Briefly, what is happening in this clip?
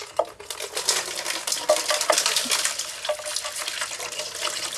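Metal parts clinking.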